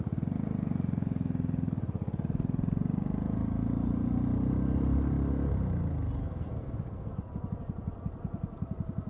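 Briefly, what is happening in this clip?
CrossFire Korak 125's single-cylinder engine running under way, heard onboard.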